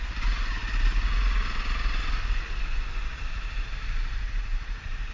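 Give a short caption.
Honda 250 motorcycle engine running steadily as it rides along, a continuous low rumble under a hiss of air and road noise.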